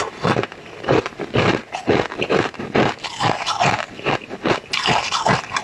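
Close-miked eating: a person biting and crunching pieces of a hard, brittle purple treat, with about two sharp crunches a second between chewing.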